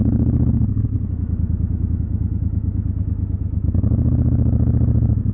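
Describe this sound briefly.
Triumph Scrambler 1200 XC's parallel-twin engine running at low speed, with about six short throttle openings that each rise and fall in pitch.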